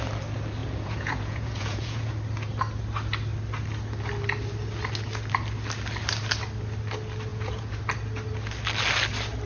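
A person chewing a mouthful of sandwich close to the microphone: faint crunches and wet mouth clicks scattered irregularly throughout, over a steady low hum.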